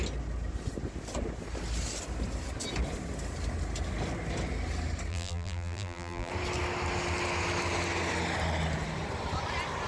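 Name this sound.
pickup truck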